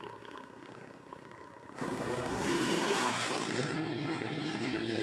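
Honda ATV engine running low at first, then jumping much louder about one and a half seconds in as it revs up and pulls away. It then holds a steady pitch, with a rushing hiss over it.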